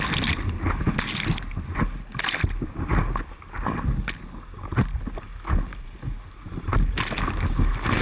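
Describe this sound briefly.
Whitewater rapids rushing and splashing over the deck of a stand-up paddleboard, heard from a board-mounted camera: a continuous roar broken by irregular bursts of spray.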